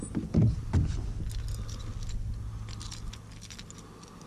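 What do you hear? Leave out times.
Fish being landed and unhooked aboard a plastic fishing kayak: scattered knocks, clatter and scrapes against the hull, with metallic jingling from the crankbait's treble hooks.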